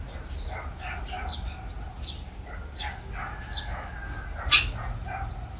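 Eurasian tree sparrows giving short, scattered chirps at a seed feeder. One sharp click stands out about five seconds in.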